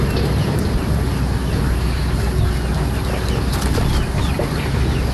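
Outdoor ambience: a steady low rumble with faint, short bird-like calls and a few light clicks.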